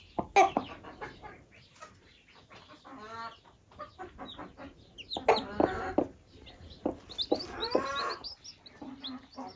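Broody hen clucking in short, spaced calls, with her newly hatched chicks peeping in quick, high chirps that grow more frequent in the second half.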